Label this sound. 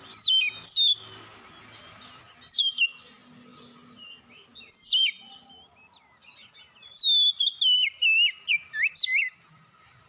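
magpie-robin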